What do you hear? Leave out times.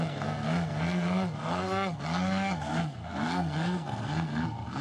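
RC Extra 330SC aerobatic plane's engine and propeller.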